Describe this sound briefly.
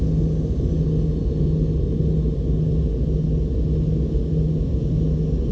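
Fokker 70's rear-mounted Rolls-Royce Tay turbofan, heard from the cabin window right beside it during the descent, together with airflow over the fuselage: a loud, steady low drone.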